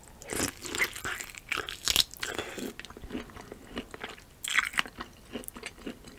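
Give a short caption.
Close-miked chewing and biting of buttery lobster tail meat: irregular wet clicks, smacks and crackles from the mouth, heavier in a few bursts of bites.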